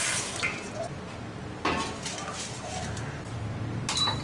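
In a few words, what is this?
kitchen tap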